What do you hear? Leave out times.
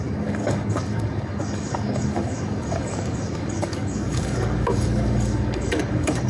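Sharp plastic clicks and knocks at irregular intervals as a Toyota Tundra's plastic headlight assembly is worked free of its plastic body mounts and handled.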